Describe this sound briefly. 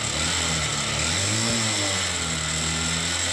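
Honda CB Shine's single-cylinder four-stroke engine running just after starting.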